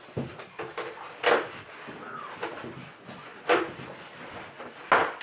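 Styrofoam packing and plastic wrapping of a flat-screen TV being handled: four short scraping rustles a second or two apart.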